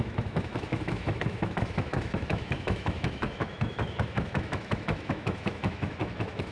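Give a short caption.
Hoofbeats of a Colombian Paso mare in trocha gait on a wooden sounding board.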